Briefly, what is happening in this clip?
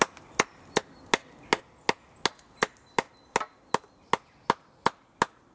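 A hand tool striking wood.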